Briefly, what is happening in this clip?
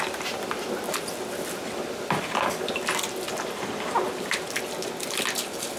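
Hands squeezing wet grated coconut in a plastic bowl of water to press out coconut milk: faint, irregular squelches and drips.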